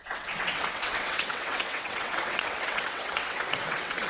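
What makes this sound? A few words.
applause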